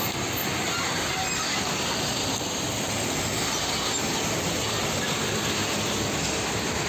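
UD Quester fuel tanker truck driving by on a street: steady, loud engine and road noise with a low hum underneath.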